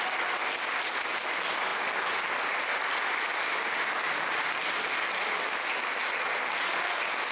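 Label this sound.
applause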